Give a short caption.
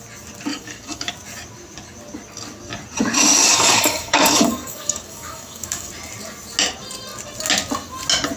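Table knife cutting through French toast on a glass plate, the blade clinking sharply against the glass several times.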